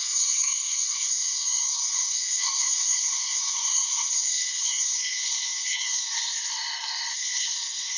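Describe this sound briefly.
Compact trim router running with a high, steady whine.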